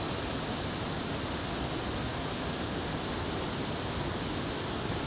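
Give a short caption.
Steady background hiss with a faint high whine, unchanging throughout.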